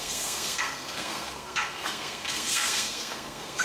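Heavy cotton jiu-jitsu gis rustling and bodies shifting and sliding on a floor mat as one grappler moves into the mount on the other. A couple of brief squeaks come about one and two seconds in.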